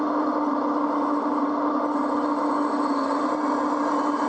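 Hydraulic drive of a radio-controlled Liebherr 956 model excavator running with a steady whine and hum as the boom and demolition grapple are lowered.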